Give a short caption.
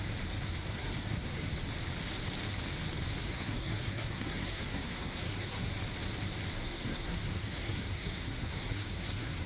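Heavy rain falling on a car's roof and windshield, heard from inside the cabin, over a steady low rumble of engine and tyres on the wet road.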